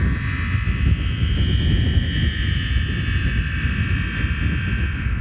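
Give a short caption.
Homemade aeolian harp of fishing-line strings on a plastic water pipe, sounding in the wind: a cluster of high, sustained, drone-like tones that swell and shift. Wind rumbles on the microphone underneath.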